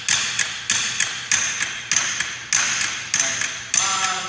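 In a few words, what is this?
drumsticks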